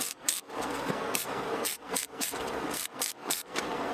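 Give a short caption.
MIG welder crackling through a run of short tack and stitch welds on steel sheet.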